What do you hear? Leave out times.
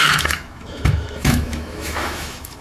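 A screwdriver ratcheting in a quick run of clicks as a screw is driven into the steel faceplate of a multi-point door lock. A few sharp metal clicks and knocks follow as the lock case is handled.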